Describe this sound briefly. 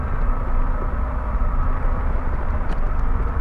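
Bicycle ride noise over brick pavers: a steady rumble and rattle of tyres and bike on the bricks, with a deep low rumble underneath.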